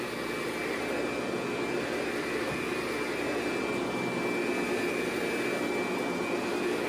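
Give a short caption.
Eureka The Boss 5-amp upright vacuum cleaner running steadily as it is pushed across carpet, a steady high whine over the motor's rushing air noise.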